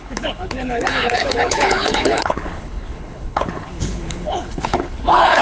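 Players shouting out on the cricket ground, raised voices for a second or so, then a single sharp knock about three and a half seconds in, and a loud shout near the end.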